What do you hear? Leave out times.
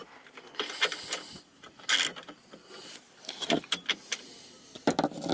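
Metal hand tools clinking and scraping as a socket and spanner tighten small bolts and nyloc nuts on a solar panel's aluminium mounting rails. Irregular clicks.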